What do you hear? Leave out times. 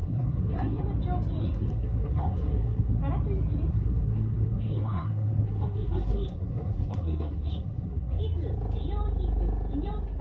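City bus diesel engine running steadily as the bus moves off, heard from inside the cabin.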